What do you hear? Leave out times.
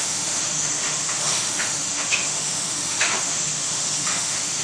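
Front-loading clothes dryer running: a steady low hum and airy hiss, with irregular light clinks and knocks from the load tumbling in the drum.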